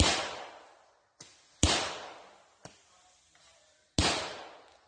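Aerial fireworks bursting: three loud bangs about two seconds apart, each echoing away over about a second. Fainter single pops come between them.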